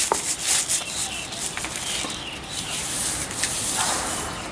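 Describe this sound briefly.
Banner material rustling and rubbing in irregular bursts as a long strip of it is handled, folded and turned over.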